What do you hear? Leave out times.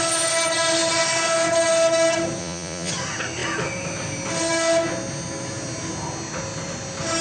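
CNC router spindle running at high speed as its bit carves relief into a wooden door panel: a steady high whine, with a louder pitched cutting whine that swells several times as the bit bites into the wood.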